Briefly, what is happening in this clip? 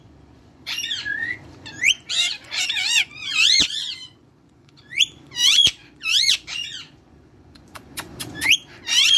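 Indian ringneck parakeet making loud, high-pitched squawking chatter, in clusters of quick calls that glide up and down in pitch, with short pauses between the clusters.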